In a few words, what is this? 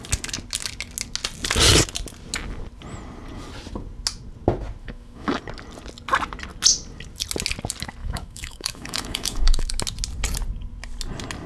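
plastic packaging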